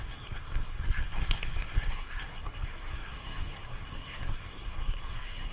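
Mountain bike riding down a dirt singletrack: wind buffeting the action-camera microphone as a low rumble, with the tyres rolling over dirt and leaves and the bike clicking and rattling over bumps.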